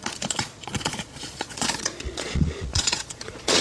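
Foil trading-card pack wrapper crinkling and cards being handled: a faint run of small clicks and rustles, with a louder crinkle near the end.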